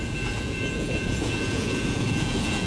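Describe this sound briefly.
Double-stack intermodal container train of well cars rolling steadily past close by, wheels on the rails.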